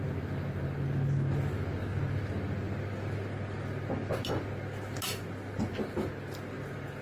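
Metal spoon clinking and scraping against a ceramic plate while scooping rice, a few light clicks in the second half and one sharp clink about five seconds in, over a steady low hum.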